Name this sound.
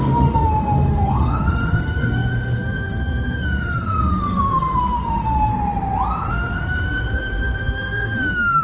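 siren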